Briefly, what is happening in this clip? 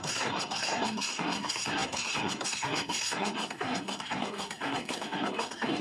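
Large old horizontal stationary diesel engine running, with a fast, even mechanical clatter.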